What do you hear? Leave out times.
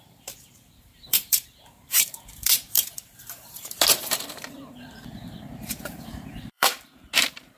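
Curved hooked knife chopping and splitting bamboo: irregular sharp cracks and knocks of the blade biting into the cane, some much louder than others.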